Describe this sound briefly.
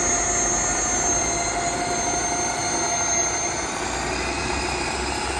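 Remote-controlled helicopter tug driving under load: several whining tones that slowly shift in pitch over a steady mechanical hum.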